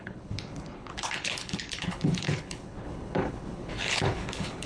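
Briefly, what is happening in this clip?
Food prep on a wooden cutting board: a knife cutting into a block of butter in its foil wrapper and through slices of toast. Scattered knocks and clatter of the knife and utensils on the board, with a few longer stretches of crinkling and scraping.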